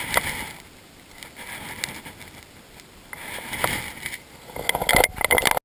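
Three soft swells of river water sloshing, then a rapid cluster of loud clicks and knocks of hands handling the camera, which cuts off suddenly.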